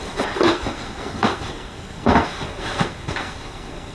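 Cardboard shoeboxes being handled and shifted: a handful of short, dull knocks and scuffs, the strongest about two thirds of a second and about two and a quarter seconds in.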